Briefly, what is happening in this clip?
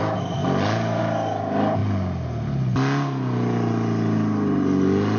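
Off-road 4x4's engine revving hard and unevenly, its pitch rising and falling again and again as the wheels spin through mud and water climbing out of a stream crossing.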